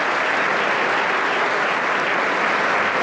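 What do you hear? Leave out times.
Audience applauding steadily in a hall.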